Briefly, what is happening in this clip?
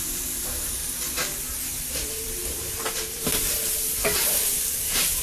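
Roux-coated onion, green pepper, celery and garlic sizzling in a cast-iron skillet.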